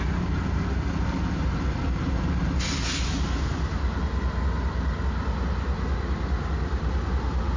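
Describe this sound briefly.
GE Dash-9 diesel-electric freight locomotive approaching at track speed: a deep, steady engine rumble that grows slowly louder.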